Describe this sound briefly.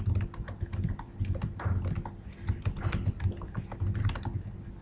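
Typing on a computer keyboard.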